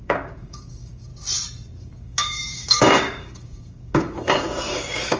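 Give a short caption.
Thin titanium wood-burning stove sections clinking, knocking and scraping against each other and on a wooden tabletop as the two parts are set down and fitted together. After a quiet start come a few sharp metallic knocks.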